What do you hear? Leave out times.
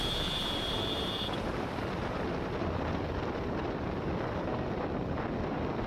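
Wind rushing over the microphone of a TVS Apache RR310 motorcycle cruising at road speed, with the bike's running sound under a steady noise.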